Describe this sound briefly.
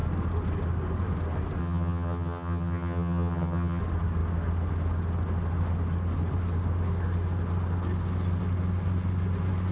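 Steady low drone of a car's engine and tyres heard from inside the cabin while driving at road speed.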